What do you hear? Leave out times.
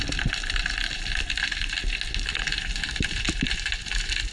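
Underwater ambience picked up by a diver's camera: a steady hiss with constant faint crackling and scattered sharper clicks and knocks.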